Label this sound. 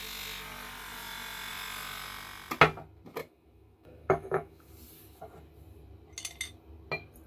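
wire wheel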